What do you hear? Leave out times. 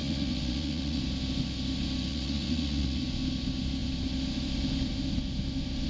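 Tow boat's engine pulling a barefoot water skier, running steadily.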